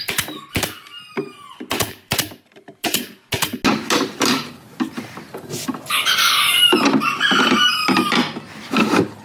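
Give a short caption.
Pneumatic brad nailer firing into pine framing, many sharp shots at irregular intervals, with knocks from the boards being handled between them.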